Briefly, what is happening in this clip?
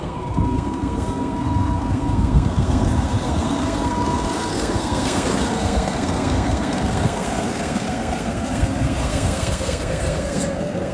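1/10-scale RC crawlers' electric motors and gearboxes whining at low speed as the trucks creep over loose rocks and gravel, the pitch shifting as they pull and stop, with stones crunching under the tyres and a steady low rumble underneath.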